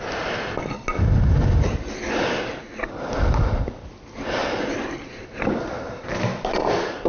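Marking gauge drawn along the edge of a wooden rail, scoring the groove line to prevent tearout: a series of soft scraping strokes, about one a second, with a small click early on.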